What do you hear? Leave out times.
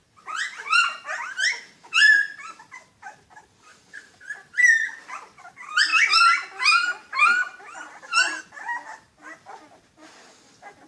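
Young puppies crying: short, high-pitched cries that rise and fall.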